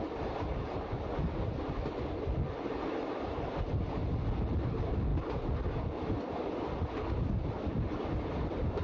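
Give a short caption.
A 1920s CPH 'Tin Hare' diesel railmotor running along the line, heard from an open side window: a steady engine drone and the wheels running on the rails, with wind on the microphone.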